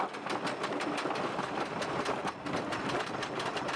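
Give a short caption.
Wooden roller coaster train climbing the lift hill, its lift chain and anti-rollback ratchet clattering in rapid clicks.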